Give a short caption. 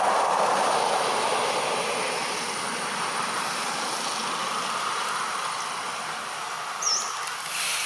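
Outdoor ambience.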